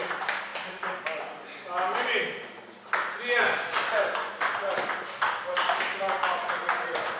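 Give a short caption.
Table tennis ball clicking repeatedly off the paddles and the table during rallies.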